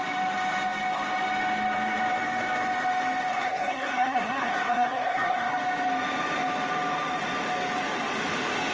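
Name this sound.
passenger train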